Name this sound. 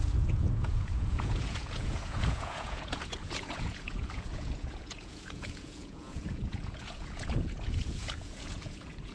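wind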